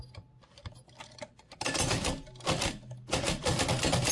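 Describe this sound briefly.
1925 AEG Mignon 4 index typewriter being typed fast.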